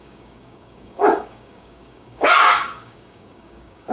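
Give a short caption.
A puppy barking: about twenty short, high barks, some in quick runs of three or four.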